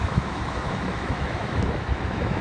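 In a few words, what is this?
bus engine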